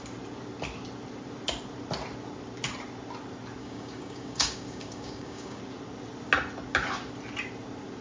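Scattered soft taps and clicks of raw salmon fillets being turned by hand on a wooden cutting board, a few of them sharper, over a steady low hum.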